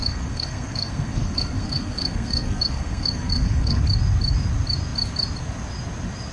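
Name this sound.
cricket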